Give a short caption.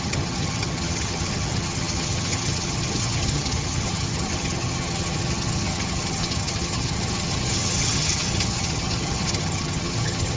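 Green beans and onions sizzling steadily as they fry in a pan.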